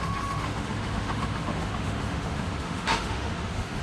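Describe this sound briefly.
Steady engine drone.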